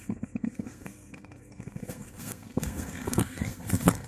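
Irregular clicks, knocks and rustling of plastic objects handled right at the microphone, with a cluster of sharper knocks near the end.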